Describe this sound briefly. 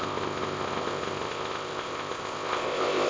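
50cc two-stroke gasoline engine of a large-scale radio-controlled CAP 232 model plane, spinning a 20x8 propeller.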